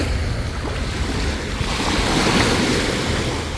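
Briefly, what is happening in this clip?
Sea waves surging and washing in repeatedly, with wind on the microphone.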